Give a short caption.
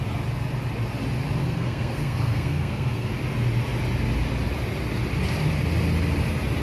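Street traffic: engines of passing vehicles running with a steady rumble.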